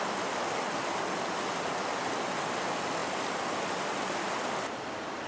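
A small cascade on a side branch of a mountain brook, water spilling over a rock ledge into a pool: a steady rush and splash that grows a little fainter near the end.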